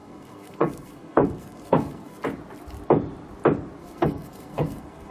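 A regular series of about ten sharp thumps, roughly two a second, starting about a second in.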